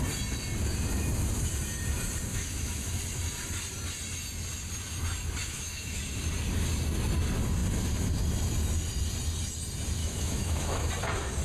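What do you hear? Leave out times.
Loaded covered hopper cars of a freight grain train rolling past close by.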